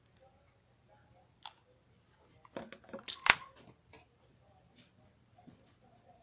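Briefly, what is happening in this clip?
Hot glue gun being worked at the plug end of a laptop charger cable: sporadic clicks and short rasps from the trigger and handling.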